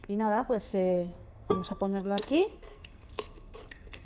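A woman's speech, then a few light clinks and knocks of a cut-glass bowl against a blender jug as a soaked bread mixture is tipped into it.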